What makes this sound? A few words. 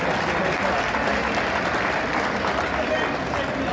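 whistle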